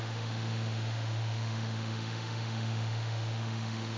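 Steady cabin drone of the Cessna 310's twin piston engines and propellers in flight, a low hum over even noise that swells and fades slightly.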